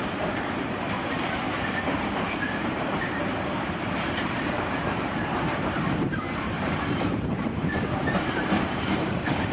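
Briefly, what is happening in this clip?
Freightliner Heavy Haul bogie coal hopper wagons rolling past at steady speed: a continuous rumble of wheels on rail, with a few short faint squeaks from the wheels.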